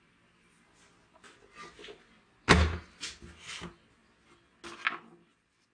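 A wooden box full of old metal pliers and hand tools is set down on a wooden table with a heavy thud a little under three seconds in, and the tools rattle inside it. Lighter knocks and metal clinks of the tools being handled come before and after.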